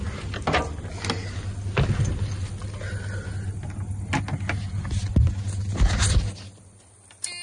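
Thumps and knocks of someone climbing the steps into a semi truck cab over a steady low hum. The hum drops away after a last couple of thumps as the door shuts. About a second later a steady tone comes on as the ignition is switched on.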